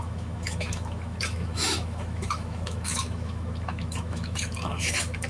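Close-up wet chewing and mouth smacks of people eating saucy spicy chicken feet by hand, with a few sharper smacks at irregular moments. A steady low hum runs underneath.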